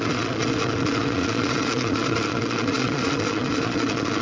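Drill press running steadily while its bit cuts a hole in a small metal block: an even motor hum with a few steady tones.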